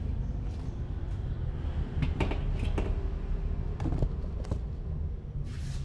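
Large aluminium wok being handled and set down on a portable gas stove: a series of short, light knocks and clanks of the metal pan, over a steady low rumble.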